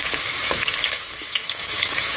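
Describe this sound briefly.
Sliced onions sizzling and crackling in hot oil in a pot as they are tipped in, with a metal spoon pushing them off a plate.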